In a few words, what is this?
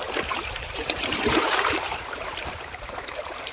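waves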